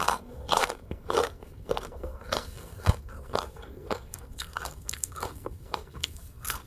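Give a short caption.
Close-miked eating of a som tam meal with crispy fried pork: repeated sharp crunching bites and chewing.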